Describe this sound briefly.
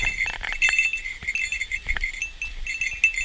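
A small metal bell jingling steadily, in time with walking, with knocks of steps on stones under it.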